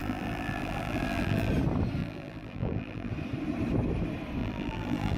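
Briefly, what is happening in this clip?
Tram passing close by, its steel wheels rumbling on the rails, with a few dull knocks and a faint whine that falls in pitch as it goes by.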